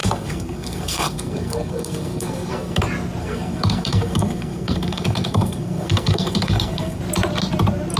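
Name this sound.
keyboard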